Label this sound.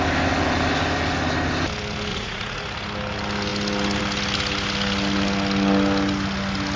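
propeller aircraft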